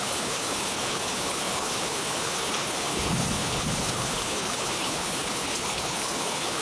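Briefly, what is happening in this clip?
Steady rain with two thunder rumbles.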